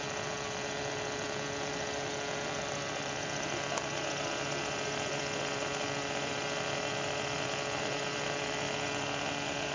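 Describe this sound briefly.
Hirobo JetRanger radio-controlled model helicopter's small two-stroke glow engine idling steadily on the ground, its main rotor turning slowly.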